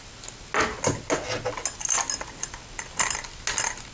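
Irregular small metal clicks and clinks as wing nuts and their washers are turned up by hand on the bolts of a DAB aerial's boom mount.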